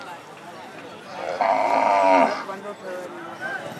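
A bullock lowing once, a loud call of about a second beginning midway, over the steady chatter of a crowd.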